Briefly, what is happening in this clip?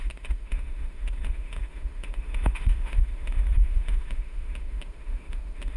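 Mountain bike riding down a dirt singletrack, heard from a bike-mounted or rider-mounted action camera: wind buffeting the microphone in a low rumble, with tyres crunching over dirt and stones and the bike rattling over bumps in frequent sharp knocks.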